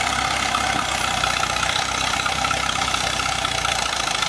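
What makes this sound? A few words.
bulldozer engine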